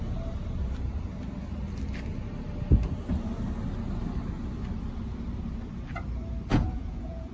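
A box set down in a car boot with a dull thump about three seconds in, then a Proton sedan's boot lid slammed shut near the end, the loudest sound, over a steady rumble of the car park outdoors.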